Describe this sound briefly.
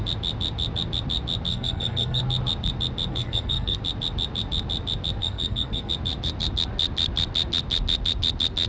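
An insect trilling continuously.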